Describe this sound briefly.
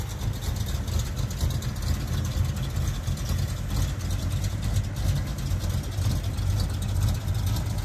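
A Pontiac 455 V8 in a 1980 Trans Am idling with a steady, deep rumble.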